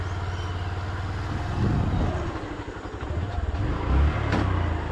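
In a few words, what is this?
motorcycle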